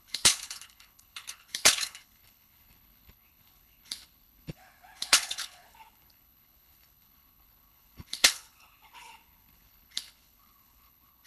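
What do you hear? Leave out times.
JingGong MAC-10 electric airsoft gun firing at a target, in sharp single shots and short bursts spaced irregularly, about a dozen in all.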